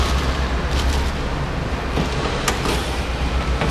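Steady low background rumble with a few light knocks and clicks spread through it.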